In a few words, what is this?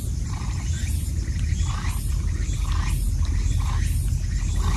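cat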